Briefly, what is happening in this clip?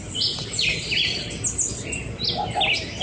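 Many birds calling at once: a busy chorus of short chirps and quick downward-sweeping notes, over faint outdoor background noise.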